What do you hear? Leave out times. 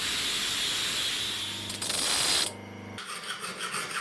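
Steel knife blade pressed against a spinning wheel on a bench grinder.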